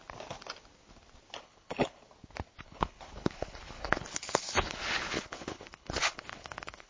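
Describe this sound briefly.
Paper bag rustling and crinkling as a kitten moves about inside it, with scattered light taps.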